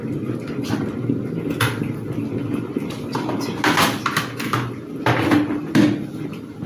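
Light clicks and knocks of kitchen utensils and containers being handled, a few scattered through the middle, over a steady low background noise.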